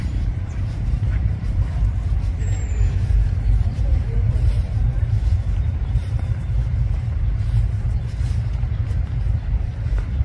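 Steady low outdoor rumble, with faint footsteps on a gravel path.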